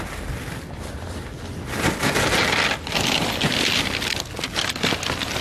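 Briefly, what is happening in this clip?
Tent fabric rustling and crinkling as a rolled-up tent is unrolled across a groundsheet.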